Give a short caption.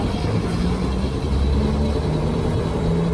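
Vintage-style electric streetcar passing on street-running track.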